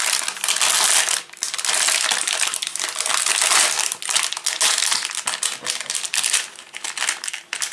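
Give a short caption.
Plastic outer wrapper and foil inner packet of a pack of puff pastry crinkling as they are opened and peeled back by hand. It comes in long stretches of crackling.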